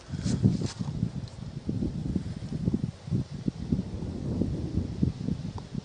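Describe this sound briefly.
Wind buffeting the camera microphone outdoors, an uneven low rumble that swells and drops, with some rustling of grass.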